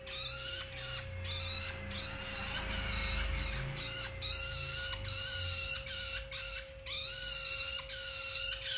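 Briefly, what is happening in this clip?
Juvenile long-tailed shrike (Lanius schach) calling: quick wavering notes repeated in rapid runs with short breaks between them. A faint steady tone runs underneath.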